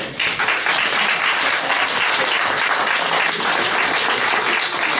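Audience applauding: a dense patter of many people clapping that starts about half a second in.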